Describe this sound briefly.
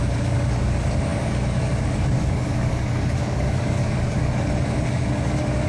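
Scania L113CRL bus's 11-litre straight-six diesel engine running under way, heard from inside the passenger saloon.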